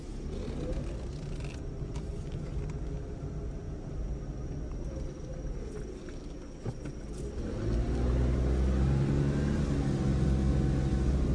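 Car engine heard from inside the cabin while driving up a steep, narrow road. About seven and a half seconds in, the engine note rises and grows louder as it pulls under load. The sound cuts off abruptly just before the end.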